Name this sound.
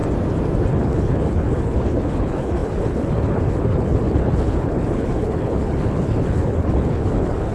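background noise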